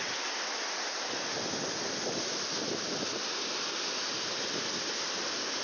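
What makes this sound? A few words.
waterfall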